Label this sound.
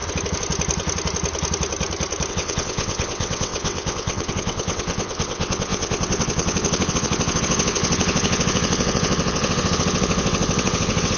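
motorcycle engine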